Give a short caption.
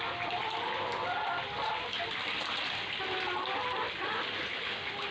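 Steady splashing and churning of water as a crowded shoal of catfish stirs at the pond surface, with laying hens clucking now and then.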